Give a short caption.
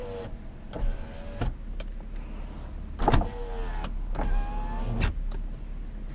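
Electric power-window motors of a 1994 Toyota Aristo sedan, run in about a dozen short bursts, each a brief whine that bends in pitch, with sharp switch clicks between them over a steady low hum.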